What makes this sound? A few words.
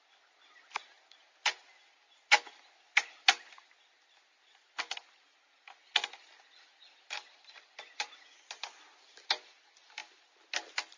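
clicks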